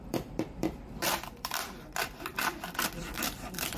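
Crisp roasted pork shoulder skin (lechon crackling) cracking and crunching under a knife. A few separate sharp cracks come first, then denser crackling as the blade cuts in; the sound shows how crispy the skin has roasted.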